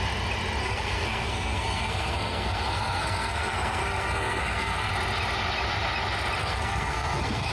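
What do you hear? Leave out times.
New Holland CX740 combine harvesters working at a distance: a steady machine drone with a faint, constant high whine.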